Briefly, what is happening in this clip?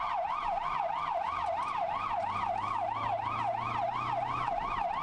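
Ambulance siren heard from inside the cab.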